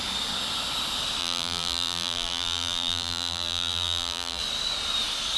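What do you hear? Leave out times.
Small FPV quadcopter's motors and propellers whining steadily, the pitch wavering up and down as the throttle changes.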